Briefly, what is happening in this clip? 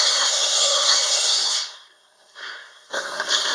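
Cordless drill running steadily as it bores a dowel hole through a joint of a wooden window sash.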